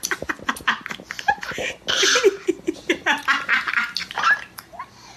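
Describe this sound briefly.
A woman laughing in short, rapidly repeated bursts, with a toddler's fussing whimper mixed in as he reacts to a sour candy.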